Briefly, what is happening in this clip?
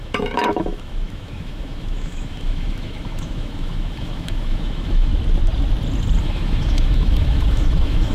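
Steady sound of running water, like a trickling stream, throughout. Over it come a few sharp knife taps on a wooden cutting board.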